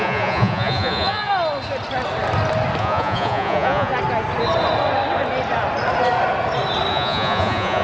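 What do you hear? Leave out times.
Basketball bouncing and dribbling on a hardwood court in a large, echoing gym, with steady chatter and calls from players and spectators.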